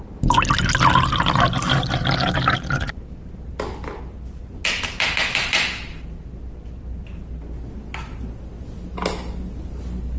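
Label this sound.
sizzle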